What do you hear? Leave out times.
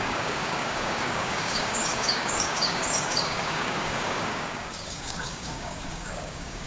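Outdoor nature ambience: a steady rushing noise with a small bird singing over it in four short bursts of quick, high chirps.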